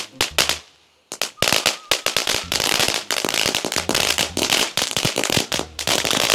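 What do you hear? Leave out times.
Fireworks crackling.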